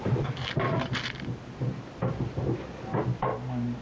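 Knocks and clatter of wooden frame battens and metal corner brackets being handled on a bench: a quick cluster of sharp knocks about a second in, then single knocks near two, three and three and a half seconds.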